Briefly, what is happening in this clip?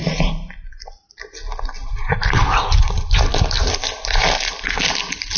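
Cat chewing and biting into raw tomahawk steak: wet, irregular crunching and tearing of meat.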